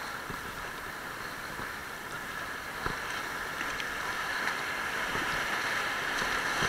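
Rushing whitewater of river rapids, a steady rush that grows louder as the raft nears them, with a few faint knocks.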